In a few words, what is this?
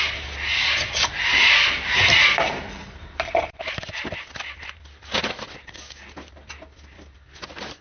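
hammer and sand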